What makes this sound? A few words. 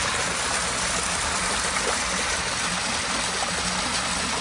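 water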